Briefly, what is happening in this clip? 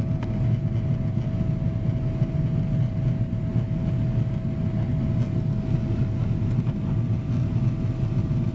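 Jet airliner cabin noise during the climb after takeoff: the steady roar of engines and airflow through the fuselage.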